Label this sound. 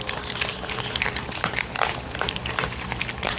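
cats eating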